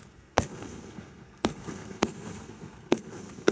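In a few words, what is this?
fireworks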